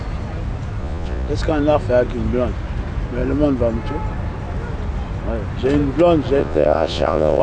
Brussels, Place de Moscou, Charlemagne, a homeless person.
SD-702, Rode NT4.
Saint-Gilles, Belgium, June 2011